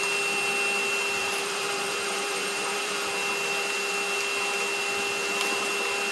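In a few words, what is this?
hum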